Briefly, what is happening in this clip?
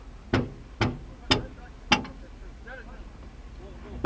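A motorhome being driven off a jack.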